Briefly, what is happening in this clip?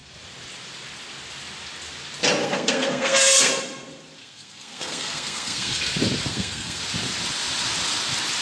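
Heavy rain pouring onto a flat rooftop in a thunderstorm. Two loud sudden bursts of noise break in.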